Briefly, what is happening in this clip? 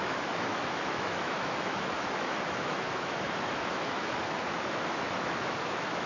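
Steady rushing of a fast-flowing river, an even wash of water noise with no bird calls over it.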